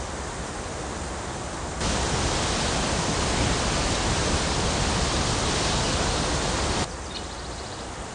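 Steady rushing of a flowing stream; it steps up louder about one and a half seconds in and drops back about six and a half seconds in.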